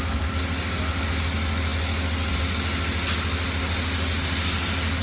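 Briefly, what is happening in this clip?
A large engine running steadily, with a deep, even hum and no change in speed.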